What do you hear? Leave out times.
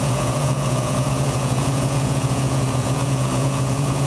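Parrot AR.Drone quadcopter's four motors and propellers humming steadily, heard up close from a camera mounted on the drone. The pitch wavers slightly as it flies, the motors working under the extra weight of the camera.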